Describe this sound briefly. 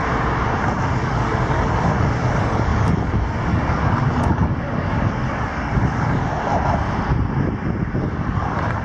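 Steady engine drone with a hiss that swells and eases at times.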